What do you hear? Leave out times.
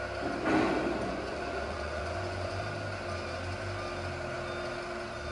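Combilift multidirectional sideloader forklift running as it carries two long steel tubes, a steady engine hum with a constant tone over a low rumble.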